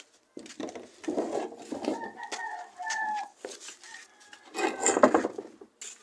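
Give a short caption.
Chickens clucking and a rooster crowing, in several separate calls.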